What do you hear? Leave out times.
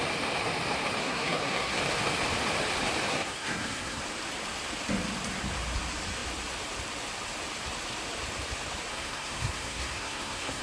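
Small woodland waterfall splashing and rushing steadily over rock.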